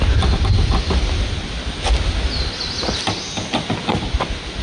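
Footsteps rustling and crunching through dry leaf litter on a forest floor, in scattered soft steps. A single brief high bird chirp sounds about two seconds in.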